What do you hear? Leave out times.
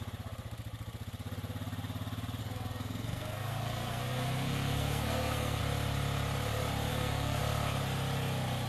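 Side-by-side UTV engine working in four-wheel drive as the machine crawls through deep mud ruts.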